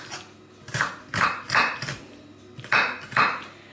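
Kitchen knife chopping onion on a wooden cutting board: about five sharp knocks of the blade on the board, unevenly spaced.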